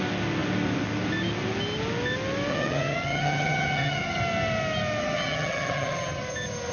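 A single siren-like whine that glides down, rises to a peak about three and a half seconds in, then slowly falls again.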